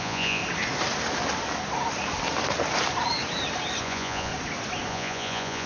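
Open-air ambience with small birds giving scattered short chirps over a steady background hiss and a thin, steady high-pitched tone. A brief crackling rustle comes about two and a half seconds in.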